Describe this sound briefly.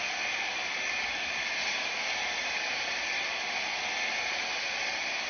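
Handheld hair dryer running steadily, blowing air over wet acrylic pour paint on a canvas to push the paint across it.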